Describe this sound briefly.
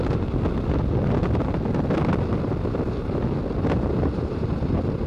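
A skydiver's camera first picks up a lower rumbling noise.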